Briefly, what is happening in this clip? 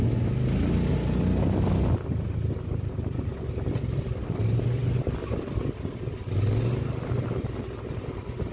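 Predator 670 cc V-twin engine in a golf cart, heard from the driver's seat while driving. It runs hard in long stretches and eases off in between as the throttle is opened and closed.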